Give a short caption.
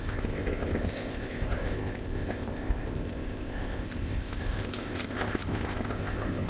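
Mountain bike descending a leaf-covered dirt trail at speed: wind rushing over the handlebar-mounted microphone and tyres rolling over leaves and dirt, with frequent sharp knocks and rattles from the bike on the rough ground. A faint steady whine runs underneath.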